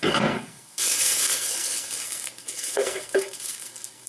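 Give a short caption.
Clear plastic storage jars handled and set down on a stone countertop: scattered knocks and clicks.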